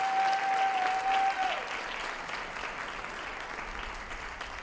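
Audience applauding, with one voice holding a long high cheer through the first two seconds over the clapping.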